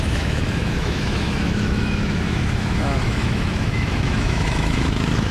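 Wind buffeting the microphone of a moving open pedicab, a loud, choppy low rumble, over street traffic with motorcycle engines passing.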